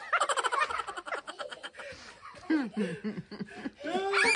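Young children laughing in quick bursts, then a loud, high squeal that rises in pitch from about three and a half seconds in.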